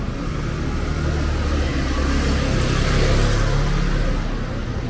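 A car passing close by on the street, its engine and tyre noise growing to loudest about three seconds in, then fading.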